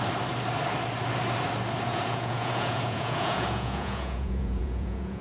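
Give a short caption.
Turboprop engines of a ski-equipped LC-130 Hercules running, a loud steady drone with a high whine.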